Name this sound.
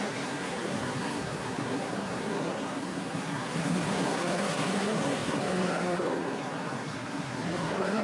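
ocean waves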